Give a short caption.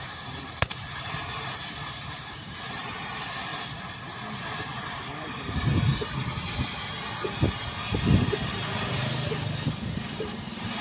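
Gas welding torch flame hissing steadily as it welds a motorcycle silencer pipe with a filler rod.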